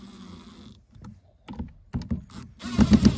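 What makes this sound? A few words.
cordless drill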